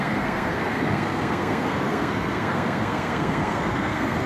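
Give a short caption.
Muddy floodwater of a flash-flooded wadi rushing in a steady, loud torrent.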